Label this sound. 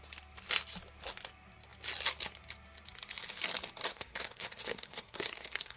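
foil wrapper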